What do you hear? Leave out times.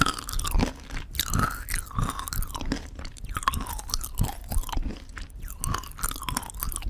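Close-miked chewing of thick yogurt with crunchy homemade granola.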